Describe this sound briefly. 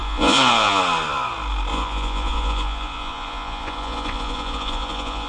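Two-stroke dirt bike engine running while being ridden, with wind rumbling on the microphone.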